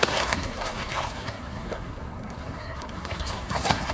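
Hooked brown trout splashing at the surface beside a fishing kayak as it is brought in, with a few sharp knocks near the end as it is lifted aboard.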